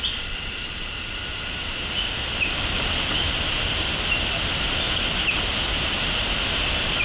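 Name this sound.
insects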